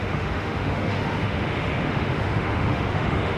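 Steady rushing noise of strong wind buffeting the microphone, mixed with the low rumble of airliner jet engines on approach.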